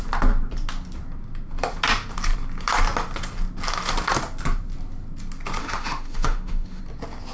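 Hockey card box and its foil packs being handled: packaging rustling and crinkling, with scattered light taps and clicks as packs are taken out and set down, over a faint steady hum.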